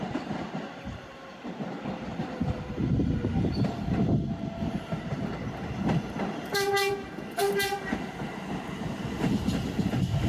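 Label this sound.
subway train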